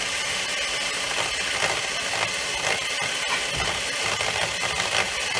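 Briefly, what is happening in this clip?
Geared electric motor spinning a razor-bladed cutting disc made from an old angle-grinder disc, with a carrot pressed against it: a steady motor hum and whir with a rapid, irregular stream of small ticks and clicks as the blades chop into the carrot.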